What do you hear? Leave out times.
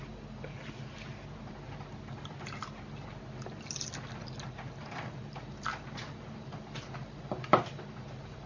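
Almond milk being poured into a glass bowl of peanut butter: soft splashing and dripping with a few small clicks, over a low steady hum.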